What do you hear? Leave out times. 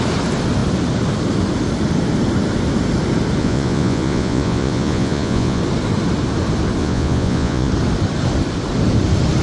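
Ocean surf breaking and foamy water rushing in over the sand and along a concrete seawall, with wind buffeting the microphone.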